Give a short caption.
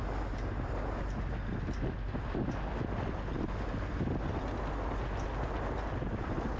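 A vehicle on the move, a steady low rumble with wind buffeting the microphone.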